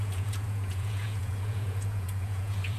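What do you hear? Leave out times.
Silicone pastry brush dabbing and swishing melted ghee across an aluminium baking tray, heard as faint, scattered soft ticks, over a steady low hum.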